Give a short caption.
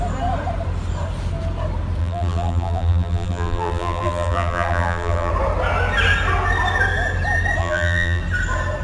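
Animal calls: short wavering chirps throughout.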